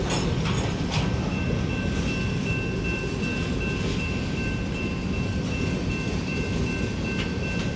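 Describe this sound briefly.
Covered hopper freight cars rolling past at steady speed: a continuous rumble of steel wheels on rail, with steady high-pitched tones over it and a few sharp clicks as wheels cross rail joints.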